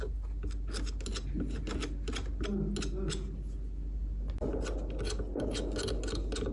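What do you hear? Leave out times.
Blistered paint on a metal power-tool gear housing crackling and clicking irregularly as it lifts and is picked off with a metal pick.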